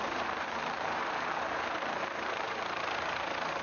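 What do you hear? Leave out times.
Helicopter turbine and rotor running close by in a steady hover, a loud even rush of blade noise over a low steady hum.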